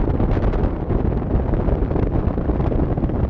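Wind buffeting the boat-mounted camera's microphone: a steady, loud rumble with crackling gusts and no clear engine tone.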